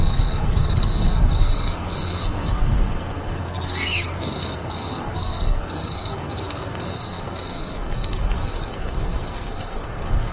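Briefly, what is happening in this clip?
Steady rain falling.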